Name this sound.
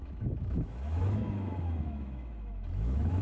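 diesel engine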